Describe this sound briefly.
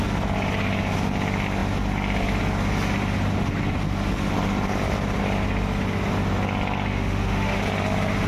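Fishing boat's engine running at a steady speed, a loud unbroken low drone.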